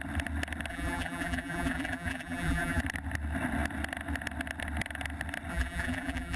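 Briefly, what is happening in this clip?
Loud, continuous rattling and rumble from an action camera mounted on a bicycle's front fork, shaken as the knobby front tyre rolls over packed snow. A small loose part inside the camera rattles with every jolt, giving the harsh, unpleasant noise.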